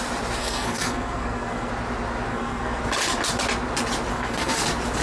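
Dry tortilla chips and the paper under them crackling as a hand picks through the pile. There is a single click about a second in, a quick run of sharp crackles about three seconds in, and a few more a second later.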